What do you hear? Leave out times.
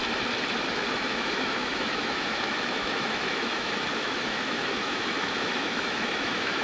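Creek water rushing steadily over smooth bedrock and through small white-water rapids.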